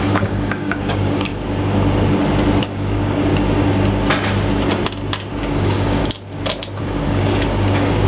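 A steady machine hum with scattered light clicks and knocks from hands working a small plastic box and its screws against the ceiling overhead.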